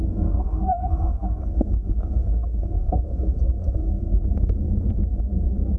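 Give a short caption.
A bicycle rolling along a trail, heard from a camera mounted on the bike: a steady low rumble of tyre and frame vibration, with a few light clicks and rattles.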